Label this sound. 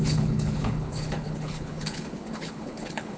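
footsteps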